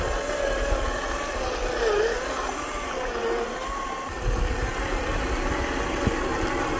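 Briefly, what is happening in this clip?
Electric motor and steel-geared two-speed drivetrain of a 1/10 scale RC rock crawler with a 550-size 21-turn motor, whining steadily. Its pitch dips and recovers again and again as the motor loads up crawling over rocks.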